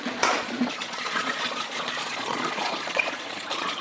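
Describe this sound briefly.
Knocks and clicks of plastic milk jugs being handled.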